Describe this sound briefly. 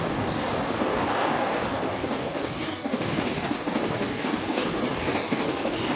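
Electric-hauled freight train passing at speed over jointed rail.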